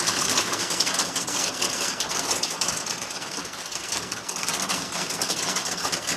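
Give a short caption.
Steady rain falling on the roof of a hunting box blind, heard from inside as a dense crackle of countless drops.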